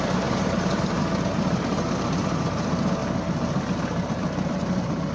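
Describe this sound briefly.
Massey Ferguson 260 Turbo tractor's diesel engine running steadily while working a tractor-mounted reaper cutting wheat.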